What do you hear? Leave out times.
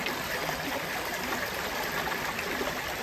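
Shallow creek water running steadily over rocks, with a few short clicks.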